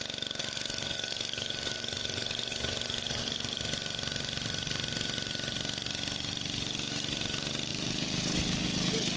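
Cub Cadet 108 garden tractor's single-cylinder Kohler engine running steadily under load while pulling a plow through garden soil, growing a little louder near the end.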